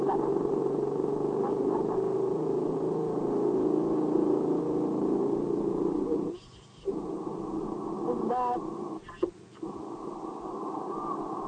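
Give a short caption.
Muffled background voices, their sound cut off above the low-middle range.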